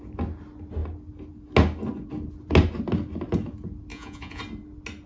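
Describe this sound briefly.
Brass rods and slotted brass brackets clicking and tapping against each other as they are fitted together by hand, in irregular light clicks with busier clusters, over a faint steady hum.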